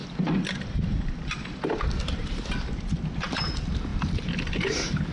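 Low rumble of wind on the microphone with scattered light clicks and knocks at irregular times.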